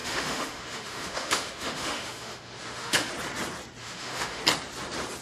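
Bare feet running and slapping on foam floor mats in quick shuttle sprints, an uneven patter of footfalls with a few sharper slaps, the loudest about four and a half seconds in.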